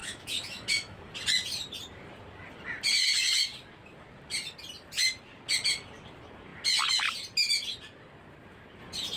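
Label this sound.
parrot chick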